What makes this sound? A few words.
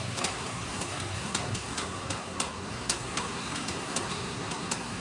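computer cables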